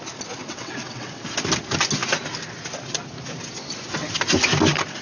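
A Leonberger's paws crunching and scuffing in snow close by as it climbs up onto snowy steps, in two louder flurries, about one and a half seconds in and near the end.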